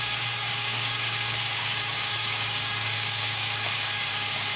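LEGO Technic Mobile Crane MK II's Power Functions electric motor and gearing whirring steadily as the telescopic boom retracts.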